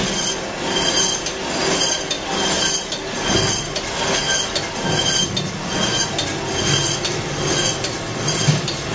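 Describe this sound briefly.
Food-processing plant machinery running: a steady mechanical hum under a continuous run of rapid metallic clinks and rattles.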